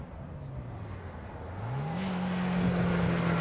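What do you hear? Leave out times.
Race car engines on a circuit, accelerating hard through the gears: the pitch climbs within each gear and drops at each shift, and falls away as a car passes by.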